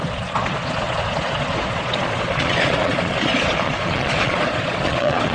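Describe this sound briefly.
Sambal bawang chili paste sizzling and bubbling in a frying pan as a spatula stirs it, with scattered sharp clicks of the spatula against the pan.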